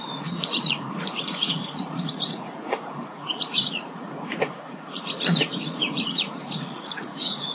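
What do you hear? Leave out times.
Small garden birds chirping and calling in quick, scattered bursts throughout. A few sharp knocks cut across them.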